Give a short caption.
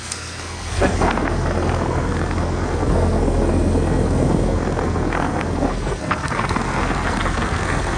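2020 Goodman GSZ14 two-ton heat pump running in cool mode: a steady low hum from its blanketed rotary compressor and condenser fan.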